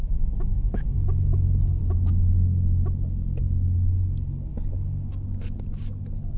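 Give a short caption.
A hen clucking softly in short, scattered notes.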